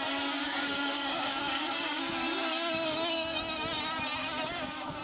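Several radio-controlled racing boats running at speed, their motors giving a continuous high-pitched whine that wavers in pitch in the second half as the boats turn.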